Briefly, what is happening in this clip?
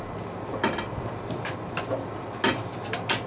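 Nylon cable ties being pulled tight around wiring: a few quick zips.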